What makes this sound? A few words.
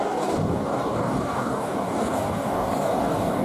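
train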